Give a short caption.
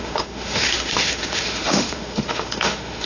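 Scissors snipping through the tape and paper wrapping of a parcel.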